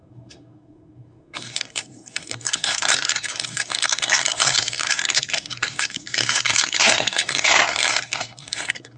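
Foil wrapper of a football trading-card pack being torn open and crinkled. A dense crackling starts about a second in and stops just before the end.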